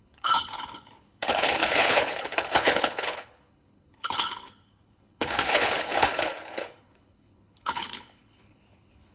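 Ice cubes clinking and rattling as they are taken from a plastic ice box and dropped into a double-walled glass. The sound comes in five bursts, the second and fourth lasting one to two seconds each.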